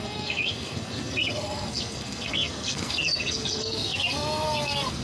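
Small birds chirping in the surrounding trees, many short high calls, with one longer, lower call about four seconds in.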